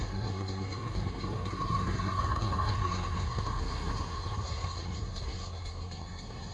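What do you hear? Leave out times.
A freight train's tank cars roll past with wheels clacking on the rail joints, over a railroad crossing bell ringing steadily.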